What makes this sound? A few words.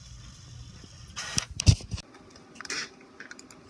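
printer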